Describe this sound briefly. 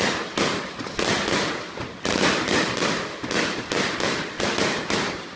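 Fireworks going off in a rapid, continuous string of bangs and crackles from aerial shells and a burning firework tower.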